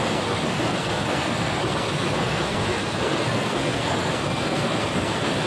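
Rushing water of a small waterfall and the white-water rapids below it, a steady, unbroken noise.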